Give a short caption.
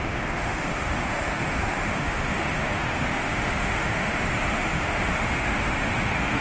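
Muddy floodwater rushing over a rocky ledge and falls.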